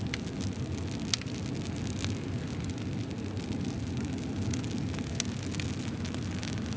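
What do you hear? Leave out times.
Fire burning in a wood stove: a steady low rumble of flames with scattered sharp crackles and pops throughout.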